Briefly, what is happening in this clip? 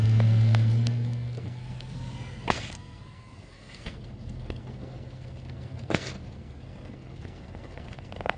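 Scattered drops ticking on a car's roof and windshield, heard from inside the car.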